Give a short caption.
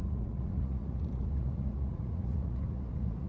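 Car interior road noise while driving in city traffic.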